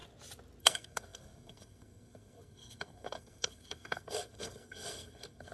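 Spatula scraping and pushing sticky seitan dough around the inside of a plastic food processor bowl, with irregular scrapes and small knocks against the bowl and blade. One sharp knock comes about half a second in.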